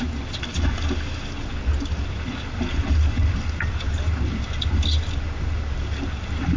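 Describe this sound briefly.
Water lapping and sloshing against a small open boat's hull over a low, uneven rumble, with scattered faint clicks.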